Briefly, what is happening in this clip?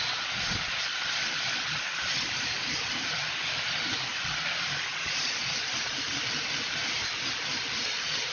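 A few knocks.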